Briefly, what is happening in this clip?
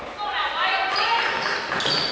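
Basketball game sounds in a large gym: a ball dribbled on the hardwood, with players and spectators calling out.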